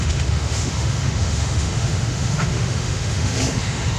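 Steady low background rumble throughout, with a few faint clicks, the clearest near the end.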